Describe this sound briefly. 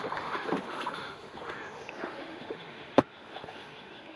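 Splashing paddle strokes and a kayak being worked through fallen deadwood on slow water, with scraping and rustling from the branches.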